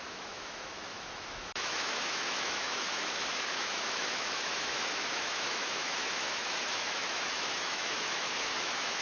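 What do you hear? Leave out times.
Waterfall and creek water rushing in a steady hiss.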